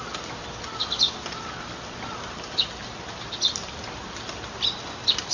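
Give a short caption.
Outdoor birdsong ambience.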